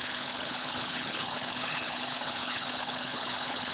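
Suzuki Alto engine idling steadily while it warms up with the cooling system being bled through a funnel in the radiator neck, the thermostat about to open.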